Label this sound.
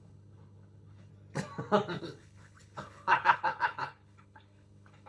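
laughter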